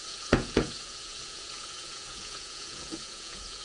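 Battered tempura pieces sizzling steadily in hot oil in a frying pan, with two sharp knocks close together about half a second in.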